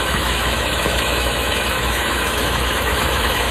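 Oxtails and their juices sizzling steadily in the steel inner pot of an Instant Pot.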